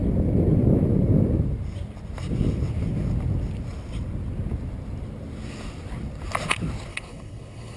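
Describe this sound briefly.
Wind buffeting the microphone in uneven gusts.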